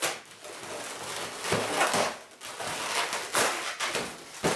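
Inflated latex modelling balloons squeaking and rubbing against each other as they are twisted and locked together, with a couple of sharp squeaks.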